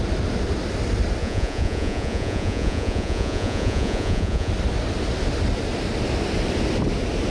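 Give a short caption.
Ocean surf breaking and washing up the beach in a steady roar, with wind buffeting the microphone.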